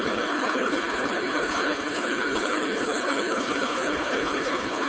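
Shortwave static from the speaker of a Sony ICF-F12S portable radio: a steady rushing hiss, with no station coming through while the set is tuned across the shortwave band.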